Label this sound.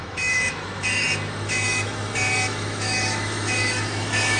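truck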